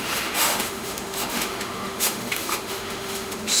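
A cardboard mailer box and the paper-wrapped package inside it being handled and slid apart, making light scrapes, rustles and a few soft taps.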